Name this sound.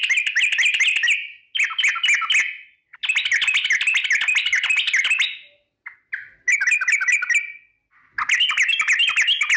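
bulbul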